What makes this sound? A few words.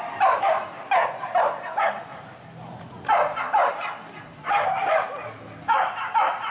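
dog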